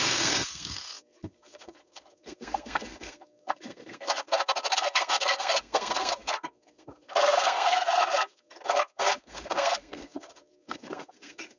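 Angle grinder with a thin cutting disc cutting into a metal tube, stopping about half a second in and spinning down. Then irregular scraping strokes of a hand file cleaning up the notch just cut in the tube.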